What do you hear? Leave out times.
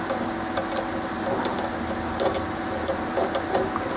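Small irregular clicks and ticks of a metal thumb screw being turned by hand, threading through a steel bracket bar into a phone holder's mount.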